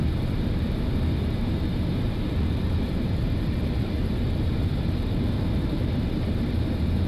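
Steady flight-deck noise of an Airbus A330-200 on short final approach: a constant low rumble with a hiss above it, unchanging throughout.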